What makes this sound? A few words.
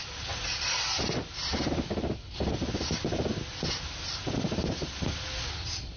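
power tool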